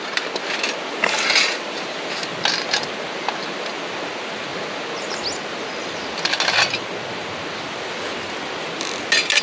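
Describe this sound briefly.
Stainless steel camp cooking pots and their folding wire handles clinking against each other and the stove stand as they are handled, a scatter of short sharp metallic clinks with a quick cluster of several near the two-thirds mark, over a steady background hiss.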